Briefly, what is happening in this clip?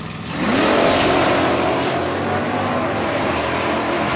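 1960s Mopar V8 drag cars. Engines are revved at the starting line.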